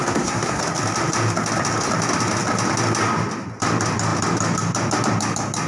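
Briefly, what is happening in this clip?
Electric hand mixer running steadily while whipping cream in a steel bowl, with a few brief pauses.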